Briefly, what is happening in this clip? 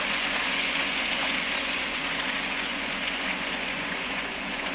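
Shredded cabbage and vegetables sizzling in a hot nonstick frying pan on an induction hob as a little water goes in and they are stirred with a spatula.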